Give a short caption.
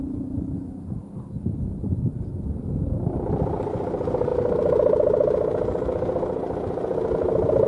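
Humming bow (sendaren) on a kite, its string vibrating in the wind to make a steady, buzzing drone whose pitch wavers.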